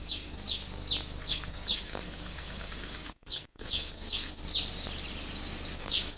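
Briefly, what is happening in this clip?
Birds chirping.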